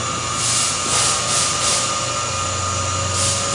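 Tormach CNC lathe cutting a 7.5-inch aluminum disc with flood coolant: a steady machine hum with a few held tones, and hissing that swells and fades several times as coolant sprays over the turning part. The spindle is running slowly for the large diameter.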